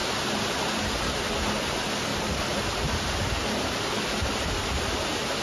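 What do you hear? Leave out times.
Steady rain falling, an even hiss of drops.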